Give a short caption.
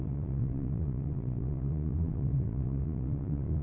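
Car driving.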